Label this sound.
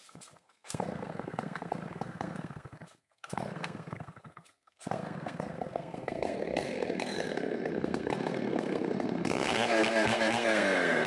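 chainsaw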